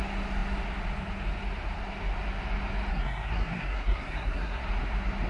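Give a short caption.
Steady low drone of ship diesel engines, with a constant hum and a heavy, uneven low rumble, as a harbour tug works against the hull of a large container ship entering port.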